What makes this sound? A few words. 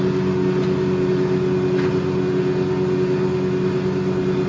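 sawmill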